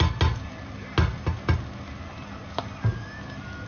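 Chanterelles frying in a pan, stirred with a utensil that clacks against the pan: a quick run of knocks at the start, a few more about a second in and two near three seconds, over a steady sizzle.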